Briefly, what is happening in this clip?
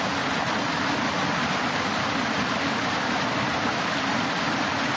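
Water spilling over the stepped weirs of a concrete fish ladder: a steady, even rush of cascading water.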